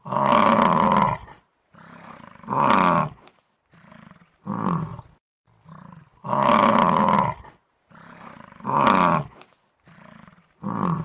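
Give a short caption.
Bison bellowing: a run of deep calls, long ones mixed with shorter ones.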